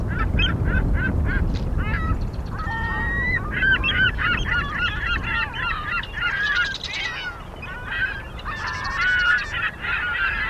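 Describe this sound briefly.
A flock of birds calling.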